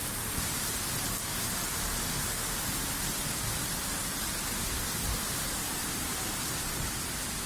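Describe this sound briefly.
Heavy rain pouring onto a city street and pavement, a steady dense hiss of downpour.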